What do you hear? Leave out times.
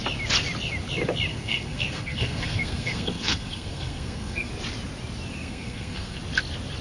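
Waterfowl calling over open water.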